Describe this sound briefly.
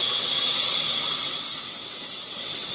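Large sawmill band saw running and cutting a log, a loud steady high whine over hiss.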